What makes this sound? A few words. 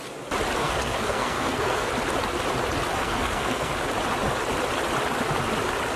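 stream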